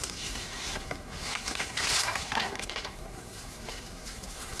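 Paper rustling and crackling as the pages of a book are turned by hand, in irregular bursts, loudest about two seconds in.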